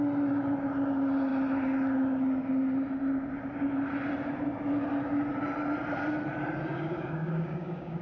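Sikorsky S-92A helicopter's twin turboshaft engines running on the ground during startup, with the rotors turning: a loud turbine whine and rotor noise. A strong steady tone drifts slightly lower and fades out, a fainter whine rises midway, and a lower steady tone comes in near the end.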